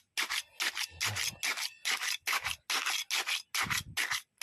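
A small steel hand trowel scraping and scooping wet cement mix into a cut-down plastic gallon jug, packing it in tight. The strokes are short and quick, about four a second.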